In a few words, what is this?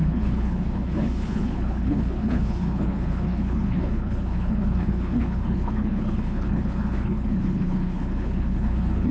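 outboard motor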